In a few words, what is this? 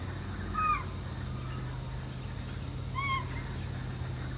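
kookaburra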